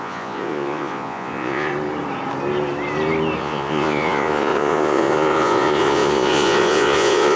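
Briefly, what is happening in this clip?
Radio-controlled P-51 Mustang model's engine and propeller in flight. The note wavers as the plane manoeuvres.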